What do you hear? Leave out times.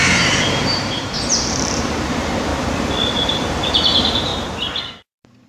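Outdoor woodland sound.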